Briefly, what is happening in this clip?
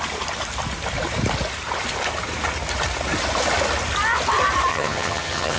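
Children splashing as they wade out into lake water, over a steady low rumble of wind on the microphone and small waves.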